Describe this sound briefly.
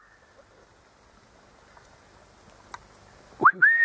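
A hunter's loud, high whistle to the hounds, held steady on one pitch after a quick upward slide.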